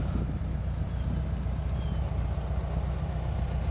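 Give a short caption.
A Volkswagen 1600 cc air-cooled flat-four engine idling steadily, an even low hum that does not change.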